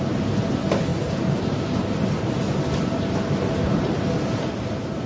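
Large wind turbines running: a steady low rumble with a faint, even hum above it.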